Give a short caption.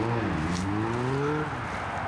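Steady road-traffic noise.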